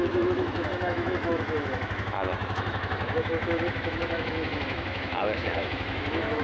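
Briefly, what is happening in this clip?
Steady street traffic noise.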